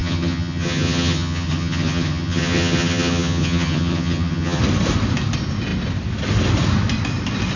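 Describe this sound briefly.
Double-stack intermodal train's container well cars rolling past at close range: steady loud wheel-on-rail noise.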